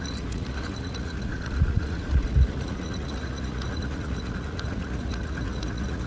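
Steady low rumble of handling noise on a body-worn camera, broken by three dull low thumps a little over one and a half seconds in.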